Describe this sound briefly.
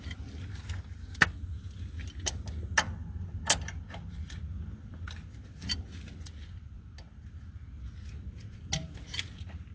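Steel adjustable wrench clinking and tapping against a semi truck's differential fill plug and housing as the plug is loosened and taken out: irregular sharp metallic clicks over a steady low hum.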